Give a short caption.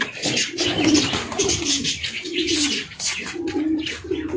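Domestic pigeons cooing over and over, several birds at once, with scattered sharp clicks among them.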